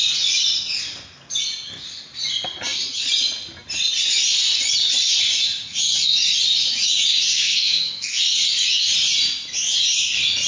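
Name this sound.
finch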